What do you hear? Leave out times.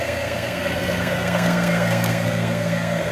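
Electric motor of a model diesel switcher locomotive running on the layout track: a steady whine with wheel rumble.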